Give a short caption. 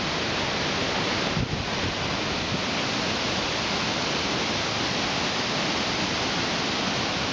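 Waterfall in flood after heavy rain, its swollen brown torrent pouring over boulders in a steady, dense rush of water.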